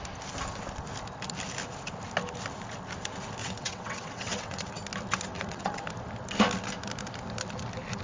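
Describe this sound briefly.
Wood fire crackling inside a steel camping wood stove.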